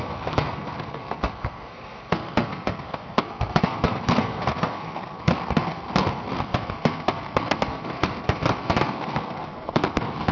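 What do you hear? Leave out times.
Fireworks display.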